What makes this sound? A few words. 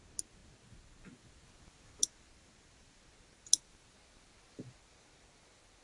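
clicks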